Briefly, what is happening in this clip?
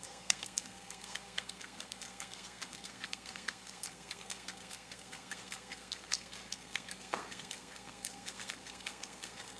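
A Maltese dog gnawing a chewy rawhide, pork hide and chicken mini bone: faint, irregular clicks and crunches of teeth working the hide, with a few sharper ones.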